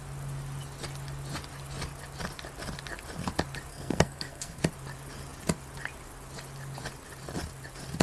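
Straight carving knife paring cuts from a cherry-wood spoon, making faint crisp slicing clicks, with a few sharper cuts in the second half.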